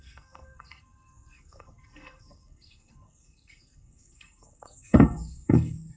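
Birds chirping faintly in short calls, then two heavy thumps about half a second apart near the end, each dying away quickly.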